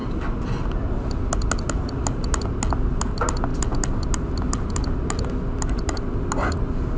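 Pen stylus tapping and scratching on a touchscreen while writing by hand: a quick, irregular run of light clicks.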